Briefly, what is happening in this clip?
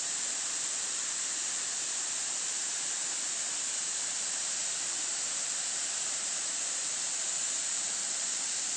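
Steady, even rushing hiss of falling water from a waterfall, many thin streams spilling down a tall cliff face.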